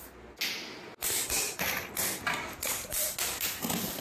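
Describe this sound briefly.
Bicycle packaging being cut and handled: plastic wrap and cardboard rustling, with many sharp clicks and knocks.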